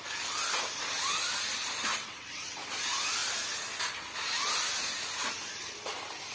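Electric drive motors and gears of a HEROCAR 4x4 remote-control monster truck whirring hard, with a short rising whine about once a second as the throttle is pushed again and again.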